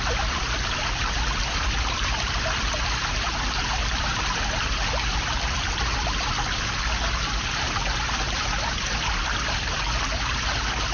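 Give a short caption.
Fountain water splashing steadily as a low dome-shaped jet falls back onto a grated basin: a constant, even rush of falling water. A low rumble runs underneath.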